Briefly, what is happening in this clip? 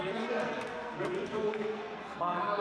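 Men's voices talking in a large sports hall, with a few faint clicks.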